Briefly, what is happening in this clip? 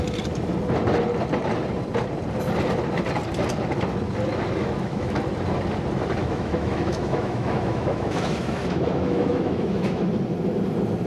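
W-class tram running on its rails: a steady rumble from the wheels and running gear, with several sharp clacks as the wheels pass over the track.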